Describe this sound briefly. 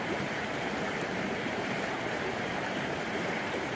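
River water flowing, a steady rush.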